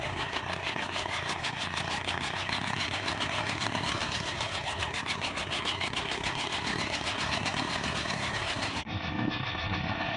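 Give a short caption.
Motorcycle engine running steadily with an even pulsing beat, its spinning rear wheel driving a makeshift fan for winnowing grain.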